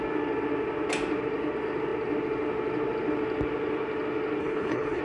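Metal lathe running while a carbide WNMG insert on a boring bar bores out a C45 steel sleeve at 450 rpm: a steady machine hum with the noise of the cut. There is a single sharp click about a second in.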